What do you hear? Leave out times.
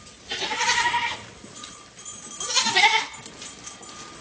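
A herd of goats bleating, many loud, high calls overlapping in quick succession: the goats calling for their evening grain.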